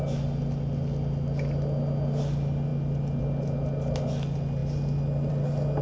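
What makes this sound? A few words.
ventilator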